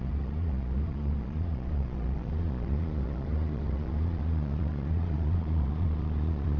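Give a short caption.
Scania 94D 230's 9-litre five-cylinder diesel idling steadily.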